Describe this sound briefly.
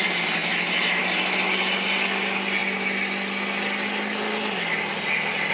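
Engine hum and road noise inside a moving vehicle's cabin.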